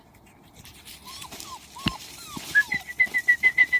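Six-week-old puppies whimpering faintly with short rising-and-falling cries, and a single sharp click about two seconds in. Near the end comes a rapid run of high, even peeps, about eight a second, the loudest sound.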